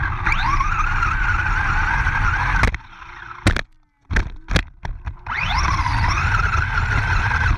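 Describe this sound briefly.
Redcat 1/10-scale RC monster truck running flat out on grass, its motor and gears whining higher as it speeds up, over a rush of tyre and wind noise.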